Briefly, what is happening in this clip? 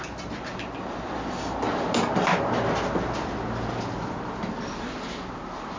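A few faint, scattered clicks and knocks of a metal bar clamp being slid and set against an MDF cabinet.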